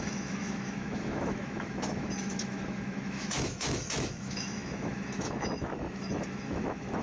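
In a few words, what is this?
vehicle gun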